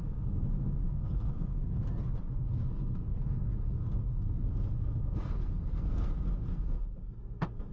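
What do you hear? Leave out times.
Inside the cabin of a 2005 Renault Laguna II on a cobblestone road: a steady heavy tyre and suspension rumble with scattered knocks and rattles.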